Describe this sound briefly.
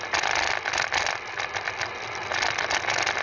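Rattling and rolling road noise picked up by a bicycle-mounted camera as the bike runs over asphalt, with dense irregular clattering throughout.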